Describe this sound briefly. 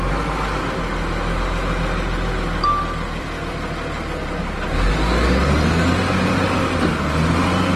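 Dresser motor grader's diesel engine running while it grades.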